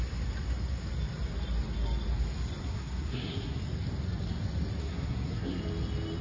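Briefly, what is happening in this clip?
Street-stall cooking noise: a steady low roar, with a steel ladle clinking and scraping against a wok and voices in the background.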